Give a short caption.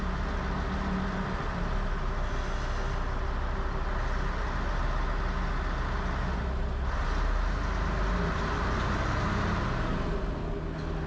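A large engine running steadily at a constant speed.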